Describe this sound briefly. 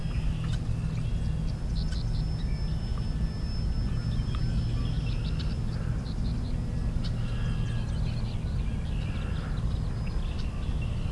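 Birds chirping in short, scattered calls over a steady low rumble.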